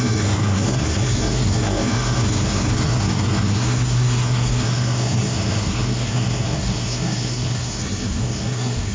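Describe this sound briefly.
Two mid-train diesel-electric freight locomotives passing close by, their engines running with a steady low hum over the rumble of wheels on rail.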